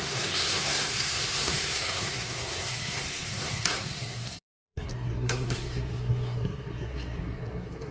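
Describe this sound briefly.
A spice paste (masala) sizzles steadily as it fries in an aluminium kadai.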